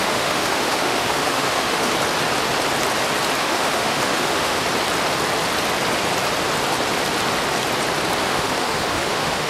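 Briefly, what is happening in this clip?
Steady rain falling, an even hiss with no single drops or knocks standing out.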